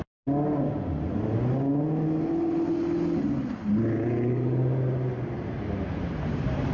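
Maserati GranTurismo V8 accelerating away, its engine note climbing, dipping sharply at a gearchange about three and a half seconds in, then climbing again before fading into the street noise.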